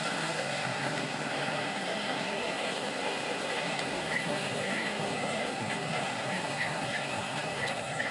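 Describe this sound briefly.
Diesel engine of a big John Deere tractor running steadily under load as it pulls a field cultivator through tilled soil.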